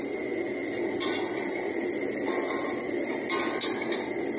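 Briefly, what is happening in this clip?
Metal spatula scraping and clanking against a steel wok as noodles are stir-fried, over a steady frying hiss. Several sharp clanks come at uneven intervals.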